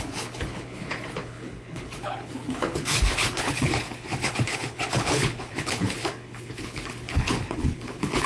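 Blade cutting along the packing tape of a large cardboard box: quiet at first, then from about three seconds in a busy run of short scrapes, rips and taps on the cardboard.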